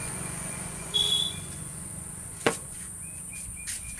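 Outdoor rural ambience with a steady high insect drone. A brief high-pitched tone sounds about a second in, and a single sharp click comes near the middle.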